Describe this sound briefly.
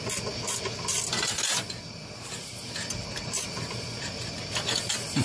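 Hand ratchet turning out a power steering rack mounting bolt.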